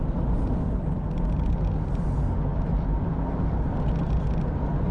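Cabin noise of a 1997 Chevrolet Blazer driving at highway speed: a steady low drone of engine and road noise.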